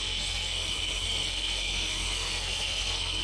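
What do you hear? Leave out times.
Water jetting from a bilge separator's outlet pipes and splashing down, a steady hiss, over the low hum of the separator's running pump motor.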